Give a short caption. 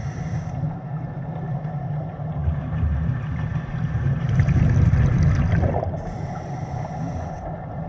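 Scuba diver's breathing through a regulator, heard underwater.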